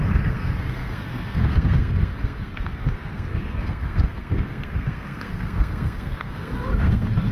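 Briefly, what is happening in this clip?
Gusty wind buffeting the camera microphone, a rough low rumble that swells and eases in gusts.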